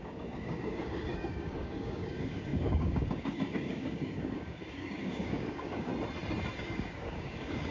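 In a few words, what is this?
train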